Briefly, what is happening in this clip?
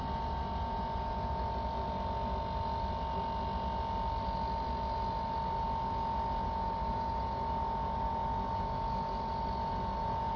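Air-conditioning condensing unit running steadily while its R-410A system is charged with refrigerant, a constant mechanical hum with one steady high whine over it.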